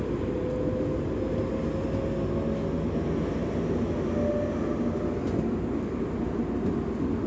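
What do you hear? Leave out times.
Electric train accelerating.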